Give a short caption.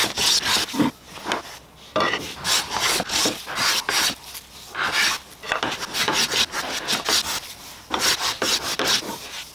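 Vintage Stanley No. 4 smoothing plane pushed in quick, repeated strokes along a board face, each stroke a short scraping hiss as a shaving comes off, in runs broken by brief pauses. The planing smooths away the faint scallops left by a helical-cutter machine planer.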